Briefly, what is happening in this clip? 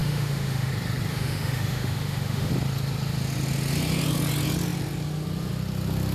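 Motorcycle taxi's engine running steadily, heard from the pillion seat with road and wind noise.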